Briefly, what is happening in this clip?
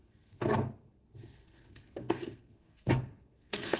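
Kitchen knife chopping on a wooden cutting board: a long run of separate knocks.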